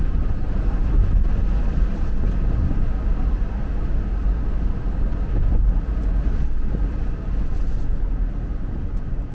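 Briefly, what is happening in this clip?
Steady low rumble of a car being driven, heard from inside the cabin: tyre and engine noise.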